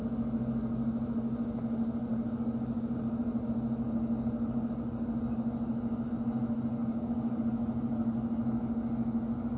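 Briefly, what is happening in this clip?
Steady low hum at one constant pitch.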